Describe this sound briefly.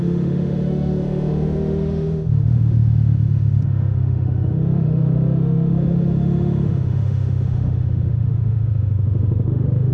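A small scooter engine pulling away and riding along, heard through an action camera's microphone. A few light clicks come first.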